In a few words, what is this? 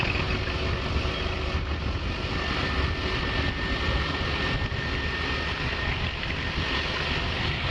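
truck traffic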